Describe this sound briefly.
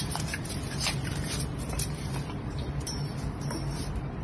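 A Staffordshire bull terrier puppy's claws clicking and scratching on tiles as it moves about and plays with a toy, in light irregular ticks, over a steady low hum.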